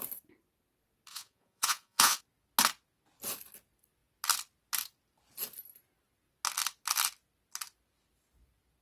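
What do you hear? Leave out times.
Small metal charms rattling and clinking as a hand rummages through them.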